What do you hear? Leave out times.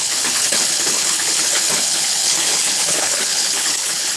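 Meccano marble machine running: glass marbles clicking and rattling against its metal strips, wheels and ramps over a steady mechanical whir, a continuous dense clatter.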